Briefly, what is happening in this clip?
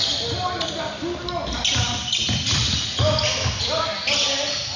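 A basketball bouncing on a hardwood gym floor during play, mixed with players' shouts. A long, loud shout that falls in pitch opens the stretch, and scattered calls follow.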